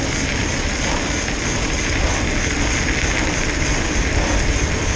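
Mountain bike rolling along a partly snow-covered paved path: the tyres give a steady rushing, crackly noise.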